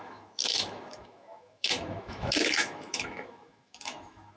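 Paper wrapping around a new tablet rustling and crinkling as it is handled and pulled open, in about five short bursts, the loudest about two and a half seconds in.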